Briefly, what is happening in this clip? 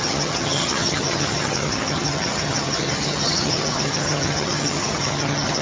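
An insect chirping in a fast, even series of high pulses, over a steady outdoor hiss.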